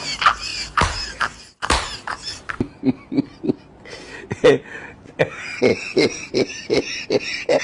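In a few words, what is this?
laughter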